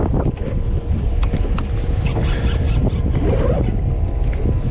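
Strong wind buffeting the microphone on an open boat at sea, with a faint steady hum underneath and a few sharp clicks.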